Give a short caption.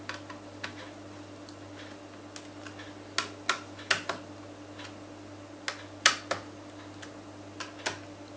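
Scattered small clicks and taps of a screwdriver and screws as a laptop's CPU heatsink is screwed back onto the motherboard.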